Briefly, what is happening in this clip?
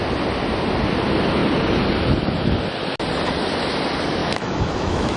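Wind buffeting the microphone over surf breaking against rocks below sea cliffs, a steady rushing noise with low rumble. It changes level abruptly several times.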